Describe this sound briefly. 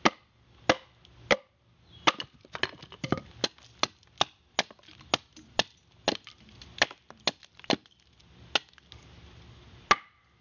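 Hand axe chopping into a debarked birch log, hewing it roughly square.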